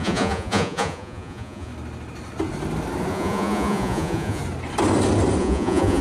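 Garbage truck at work: its engine runs low throughout, with a few sharp clanks about half a second in and a whine that rises and falls. A loud noisy rush comes about four and a half seconds in and lasts about a second.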